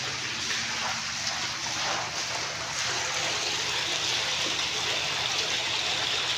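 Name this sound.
flowing water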